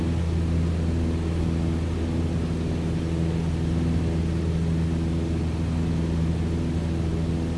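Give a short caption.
Engine running at a steady speed with a constant droning hum.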